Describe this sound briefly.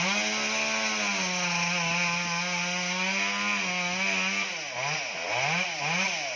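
Chainsaw started up, revving up and down a few times.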